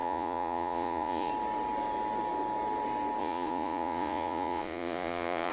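Emergency Alert System two-tone attention signal, the steady dual tone of 853 and 960 Hz, sounding through laptop speakers. It breaks off for about a second near the end.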